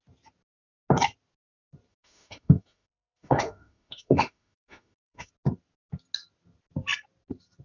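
A spatula chopping and stirring chunks of wet clay soaking in water in a plastic container: irregular wet knocks and plops, a dozen or so, with short pauses between.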